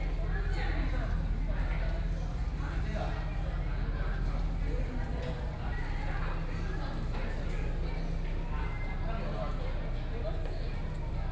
Toucheng Station, Taiwan - In the station hall
In the station hall, Train stop noise, Binaural recordings, Zoom H4n+ Soundman OKM II
Yilan County, Taiwan